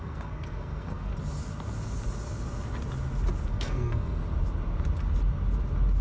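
Car cabin noise while driving: a steady low rumble of engine and tyres that grows louder in the second half, with a faint click about three and a half seconds in.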